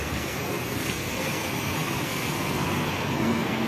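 Steady rushing drone of a large bus engine running close by.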